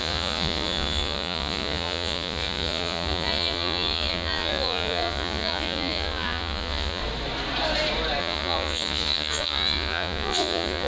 Tainan Station, East Dist., Tainan City - In the station hall
In the station hall, Traffic sound, Station Message Broadcast